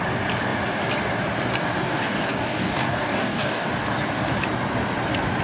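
Steady city background noise, an even hiss-like rumble, with scattered faint clicks.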